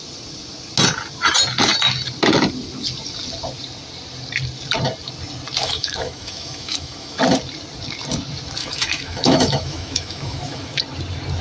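A ladle knocking and clinking irregularly against a stainless steel pot while vegetables are stirred into boiling soup, over a faint steady hiss of the bubbling broth.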